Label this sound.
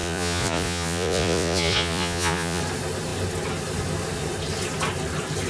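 pan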